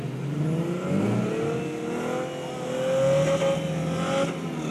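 Land Cruiser engine revving hard under load as the stuck SUV spins its wheels in deep sand during a tow-strap recovery. The revs climb steadily for a few seconds, then ease off near the end.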